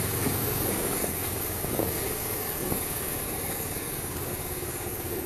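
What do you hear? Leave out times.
Motorcycle engine running at low speed under steady wind noise on the helmet-mounted microphone, with scattered short thumps.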